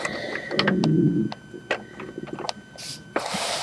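Plastic LEGO bricks being handled as a built model is picked up and repositioned: a scatter of small clicks and knocks, then a brief rushing hiss near the end.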